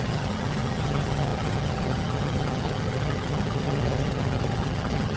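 All-terrain vehicle's engine running steadily, a low, even drone.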